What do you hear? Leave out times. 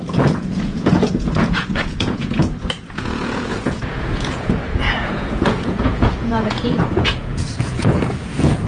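Plastic bins, boxes and their contents being handled: repeated knocks, clatter and rustling as lids and items are moved and set down, with low, indistinct talk at times.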